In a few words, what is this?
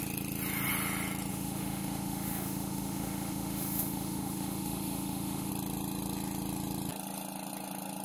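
engine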